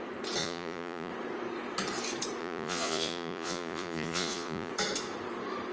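Metal spoon clicking and scraping against a stainless steel saucepan while pushing a block of paraffin wax around as it melts, in a run of clinks mostly in the middle, over a steady background hum.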